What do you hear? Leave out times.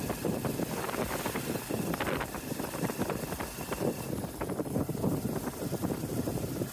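Tuk-tuk ride: the motorcycle pulling the passenger carriage runs steadily at cruising speed, under continuous wind and road rumble.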